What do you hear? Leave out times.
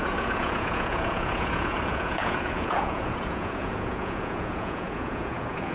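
Euskotren unit 308, a CAF narrow-gauge electric multiple unit, approaching and running past on the track. The rumble grows, and the wheels clatter over the rail joints with a steady whine.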